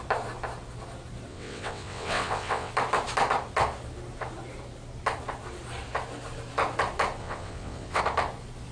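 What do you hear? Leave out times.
Chalk writing on a blackboard: quick runs of taps and short scratches as letters are formed, in bursts with brief pauses between words, over a steady low hum.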